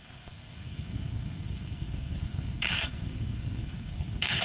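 Camera shutter clicking three times, each a quick double click: once at the start, again about two and a half seconds in, and again near the end. A faint low hum sits underneath.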